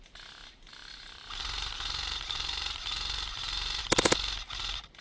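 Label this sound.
airsoft gun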